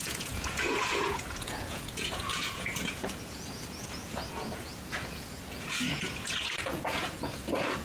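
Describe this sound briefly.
Cow being hand-milked into a steel pot: milk squirts hitting the pot in quick runs of spurts, in three spells with pauses between.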